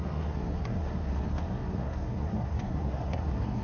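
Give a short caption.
Steady low rumbling background noise, with a few faint ticks.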